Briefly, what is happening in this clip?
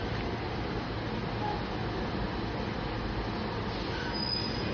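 Subway train running through a tunnel: a steady, loud rumble of the car on the rails, heard from inside the car.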